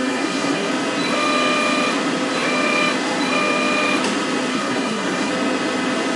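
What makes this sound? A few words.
CNC lathe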